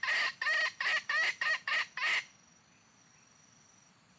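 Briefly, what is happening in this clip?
Wild junglefowl clucking, played through a hunter's handheld caller as a lure.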